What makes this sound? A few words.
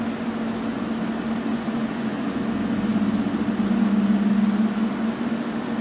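hum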